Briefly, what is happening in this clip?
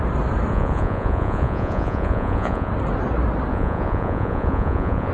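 Steady outdoor background noise, an even low rumble with no distinct events.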